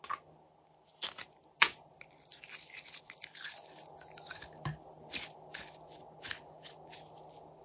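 Glossy slime being pulled, stretched and folded by hand: sticky clicks and small pops, scattered, coming thickest in the middle and thinning out near the end.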